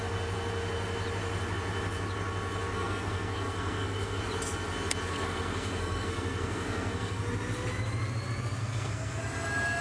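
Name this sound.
locomotive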